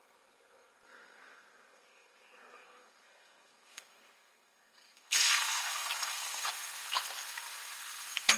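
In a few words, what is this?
frying food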